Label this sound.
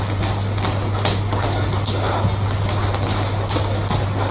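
footsteps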